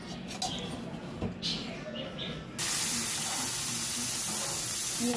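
A few faint taps of a knife cutting rolled dough on a counter, then, about two and a half seconds in, an abrupt cut to a steady loud sizzle of a flour mixture frying in a pan as a spoon stirs it.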